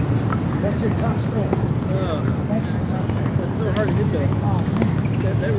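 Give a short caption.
Indistinct chatter of voices at a distance, with a few faint knocks scattered through.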